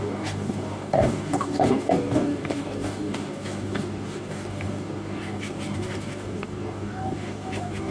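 Flat watercolour brush drawn sideways across watercolour paper, faint scratchy strokes, with a few light clicks about a second in. A steady low hum lies underneath.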